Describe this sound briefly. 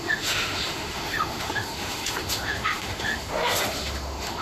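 A small flock of chickens clucking and chirping in short calls, with wings flapping now and then and scattered sharp clicks and knocks.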